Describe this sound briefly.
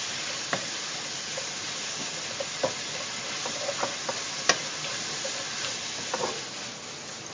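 Leafy greens sizzling as they are stir-fried in a nonstick wok, with a wooden spatula scraping and tossing them.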